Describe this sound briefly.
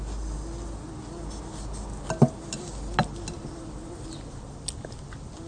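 A person eating from a wooden spoon with lip smacking and slurping mouth noises, broken by four sharp clicks.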